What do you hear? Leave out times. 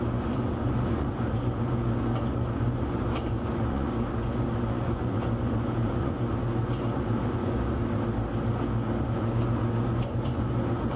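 Steady machinery hum made of several steady tones, with a few faint metallic clicks from pliers working at the fan motor's mounting bolts and wires.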